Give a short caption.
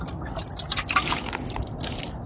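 Water splashing and dripping as a plastic dog bowl is dipped into a water tank and filled.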